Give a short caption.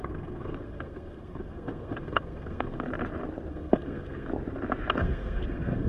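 Rumble and rattle of a car driving over a rough gravel road, picked up by a camera on the hood, with occasional sharp knocks.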